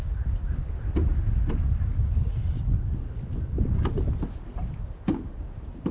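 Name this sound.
wind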